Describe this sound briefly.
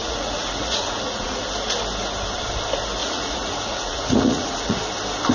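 Okra being cut by hand with a small knife over a steel plate: faint clicks and a few short dull knocks as the pods are cut and pieces handled, over a steady background hiss.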